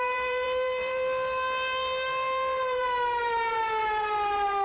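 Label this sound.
civil defense siren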